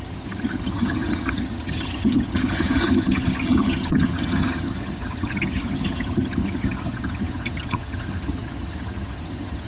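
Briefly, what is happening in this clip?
Kayak being paddled on a river: paddle strokes splashing over a steady low rumble of water, with a few sharp knocks.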